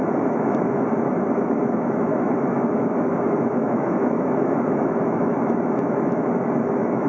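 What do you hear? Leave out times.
Steady in-flight cabin drone of an Airbus A330 airliner: engine and airflow noise heard from a passenger seat, an even rush with a steady low hum under it.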